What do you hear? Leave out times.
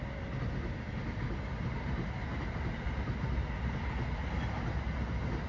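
Freight train passing, its wagons rolling by with a steady clatter of wheels on the rails.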